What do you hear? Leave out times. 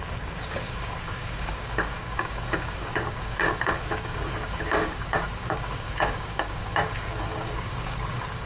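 Chopsticks tapping and clicking against a plate and the rim of an aluminium pot as pickled mustard greens are pushed into a simmering braise.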